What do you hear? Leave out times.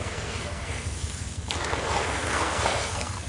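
Soaked lumps of sand-cement mix being squeezed and crumbled by hand in a basin of water: many small gritty crackles, with sloshing and trickling as grains and water fall back into the basin.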